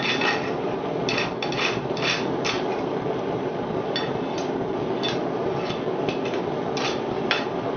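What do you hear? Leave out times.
A flat rasp file rasping in quick back-and-forth strokes across the edge of a small forged steel spoon, rounding off a sharp point. The strokes come in rough bursts.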